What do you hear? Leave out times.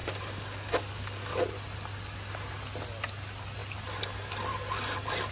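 Scale RC crawler working over wet rock: a few sharp clicks and knocks from its tyres and chassis against the stone, over a steady low hum, with faint high chirps.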